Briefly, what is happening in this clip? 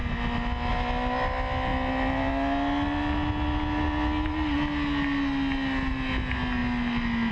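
2008 Yamaha YZF-R6's inline-four engine running hard, heard onboard at track speed.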